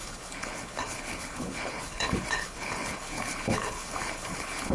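Flour, oil and water dough being stirred in glass mixing bowls: a soft scraping, with about five sharp clinks of utensils against the glass.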